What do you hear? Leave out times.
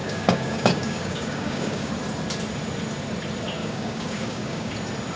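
Beaten egg frying in a four-cup non-stick pan over a gas burner, a steady sizzle.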